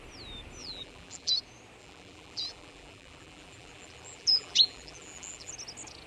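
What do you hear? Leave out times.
Several small songbirds calling.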